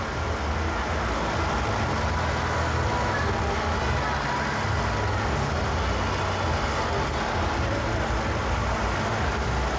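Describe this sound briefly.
Steady background din among festival food stalls, with a mechanical, engine-like hum.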